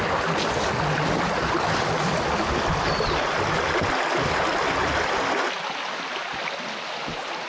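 Steady rushing of a creek's flowing water. It drops in level about five and a half seconds in and again near the end.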